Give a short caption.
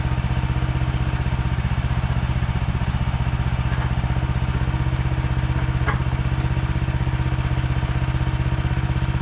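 Wood-Mizer LX25 sawmill's gas engine idling steadily.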